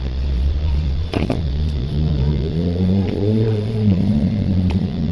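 A motor vehicle's engine accelerating over a low rumble, its pitch rising for a couple of seconds and then levelling off. A quick pair of sharp taps comes about a second in.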